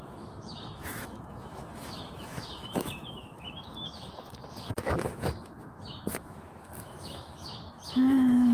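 Small birds chirping over and over, with a few sharp clicks from hand-weeding in the grass by a paved edge. Near the end comes a short, loud vocal sound from a woman.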